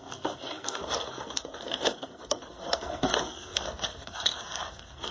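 Cardboard box being opened by hand: flaps bending and rubbing, with irregular crinkling, scraping and light taps.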